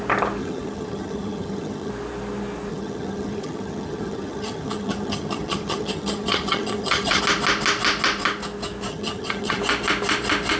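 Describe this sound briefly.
Kitchen prep on a wooden cutting board.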